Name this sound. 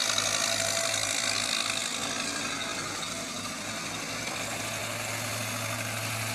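backhoe loader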